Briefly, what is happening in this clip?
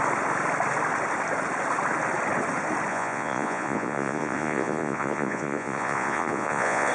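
Steady, harsh wind noise on the microphone of a camera mounted on a moving bicycle, mixed with the wash of the bicycle's tyres through floodwater.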